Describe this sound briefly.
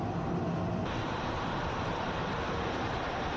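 Steady cockpit noise of a fighter jet in flight: the constant rush of engine and airflow.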